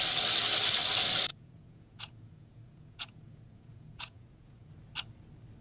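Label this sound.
water tap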